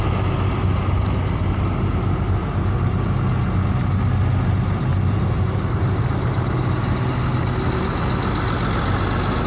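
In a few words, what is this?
diesel truck engine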